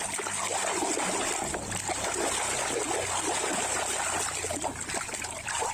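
Hands rummaging in a tub of water, with irregular splashing and dripping as toys are moved and lifted out.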